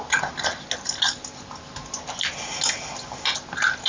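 Someone chewing a piece of candy close to the microphone: faint, irregular mouth clicks and smacks.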